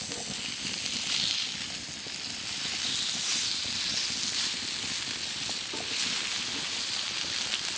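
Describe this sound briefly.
Spice-rubbed lamb chops sizzling on a hot griddle plate over a wood fire, with crackles and pops.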